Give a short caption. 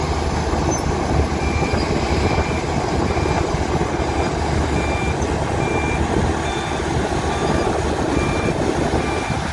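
Diesel engines of a crawler bulldozer and dump trucks running steadily.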